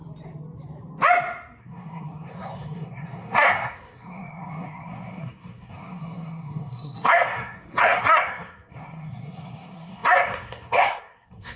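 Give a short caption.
Small dogs play-fighting.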